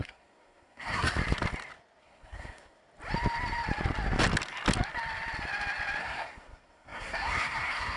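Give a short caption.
Electric motor and drivetrain whine of an Axial Deadbolt 1/10-scale RC crawler, heard from the camera on its body.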